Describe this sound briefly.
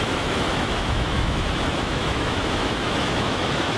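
A river in spate rushing through the arches of a stone bridge, a steady noise of churning white water.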